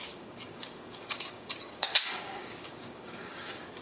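Small metallic clicks and clinks of a steel wire-clamp tool and wire being worked as the wire end is folded over: a handful of separate ticks, with the sharpest clink about two seconds in.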